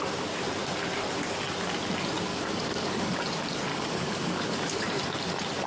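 Kittens lapping milk from a saucer: a steady stream of small, irregular wet clicks over a low hiss, with one brief louder sound right at the start.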